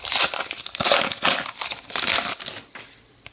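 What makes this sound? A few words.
card pack wrapper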